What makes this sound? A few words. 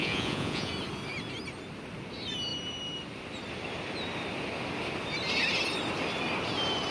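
waves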